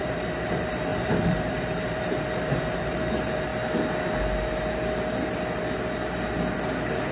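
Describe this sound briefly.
Transformer soldering gun humming steadily while its hot loop tip pushes a bent staple into cracked plastic seat trim to stitch the crack, with a few faint knocks of handling.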